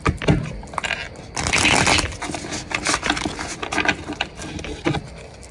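Tarot cards being handled and shuffled: scattered light clicks and taps, with one brief, louder rustling shuffle about two seconds in.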